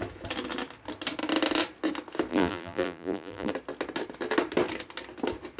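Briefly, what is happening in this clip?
Thin clear plastic bottle crackling and clicking as it is cut with a scalpel and flexed by hand. The crackles come in irregular bursts with short pauses.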